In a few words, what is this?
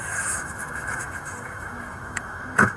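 electric drill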